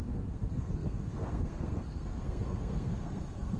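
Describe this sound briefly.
Wind buffeting the camera microphone while riding along a road: a loud, uneven low rumble throughout.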